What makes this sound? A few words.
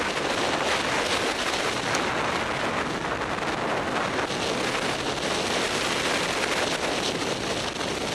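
wind noise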